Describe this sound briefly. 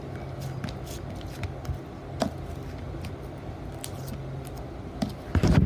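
Hands squishing and stretching thick slime, with scattered small crackles and pops.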